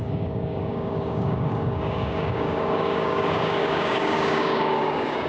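Victorian Railways Diesel Electric Rail Motor 58RM passing close by: its GM 6-71 diesel engine running under power together with the rumble of its wheels on the rails. It grows louder as it approaches, and its engine note drops as it goes by.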